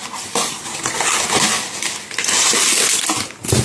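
Cookie packaging being opened by hand: scattered crinkles and rustles, with a longer, louder crinkling about three seconds in.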